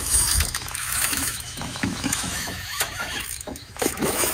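Fishing reel giving faint irregular clicks as a hooked fish is played on a bent rod, over a low rumble.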